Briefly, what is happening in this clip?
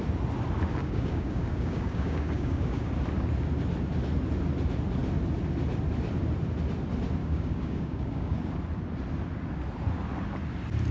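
Road traffic passing close by on a bridge, mixed with an Osaka Metro Midosuji Line train running on the tracks alongside, with wind on the microphone.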